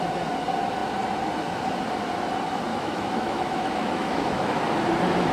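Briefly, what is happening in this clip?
Large five-axis gantry CNC machine running: a steady mechanical hum and rush with a constant whine, as its spindle head travels along the gantry.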